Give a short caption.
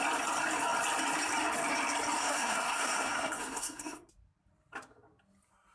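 Small metal lathe running steadily while its cutting tool turns down the salt-corroded wall of a PENN 950 SSm reel spool.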